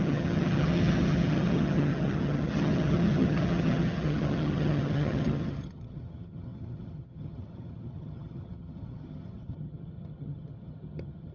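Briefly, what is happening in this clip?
Sea waves breaking, with wind on the microphone.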